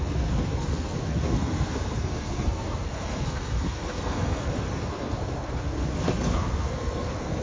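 Downburst wind storm of about 220 km/h blasting over a boat at anchor: heavy wind buffeting on the microphone mixed with the rush of wind-whipped sea and spray. A continuous, dense low rumble with no letup.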